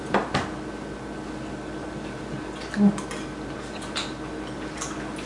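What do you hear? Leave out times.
Metal chopsticks and spoons clicking against ceramic bowls and plates during a meal, in scattered single taps. A faint steady hum runs underneath.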